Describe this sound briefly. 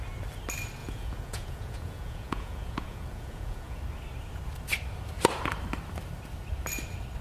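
Tennis racket strings striking the ball on practice serves.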